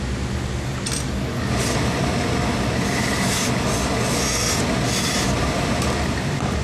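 Steam iron pressing a suit jacket seam: a series of short hisses of steam over a steady low hum, with one sharp click a little over halfway through.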